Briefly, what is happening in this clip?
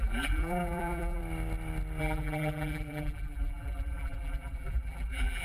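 VW Golf R's turbocharged four-cylinder engine through a Borla aftermarket exhaust, driven hard on a racetrack.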